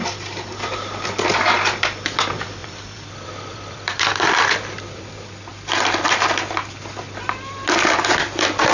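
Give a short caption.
Four bursts of crinkling and rustling, like plastic or paper being handled, over a faint steady hum; a brief rising squeak comes just before the last and loudest burst.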